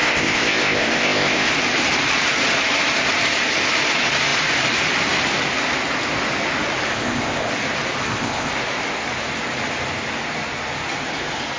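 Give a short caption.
Several Märklin model trains running on the layout.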